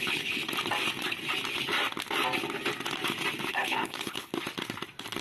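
Popcorn kernels popping in hot sand in an iron kadhai: a dense, irregular crackle of many small pops.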